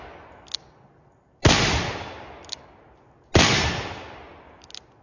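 Uberti-made Cimarron 1861 Navy .36 cap-and-ball revolver firing black-powder shots: the tail of one shot fades away at the start, then two more shots about two seconds apart, each ringing out and dying away over about a second. A short faint click follows about a second after each shot.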